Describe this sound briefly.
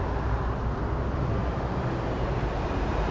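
Steady city street traffic noise.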